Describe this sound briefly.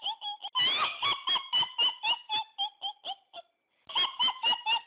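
Kuntilanak ghost-laugh ringtone.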